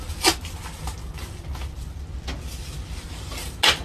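Packaging being handled and rustled as a kite handle is unwrapped, with a short crinkle about half a second in and a louder, sharp crinkle near the end.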